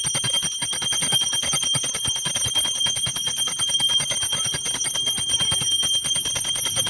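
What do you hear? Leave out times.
Temple bell rung loudly in rapid, unbroken strokes, with a steady high ring over the clanging.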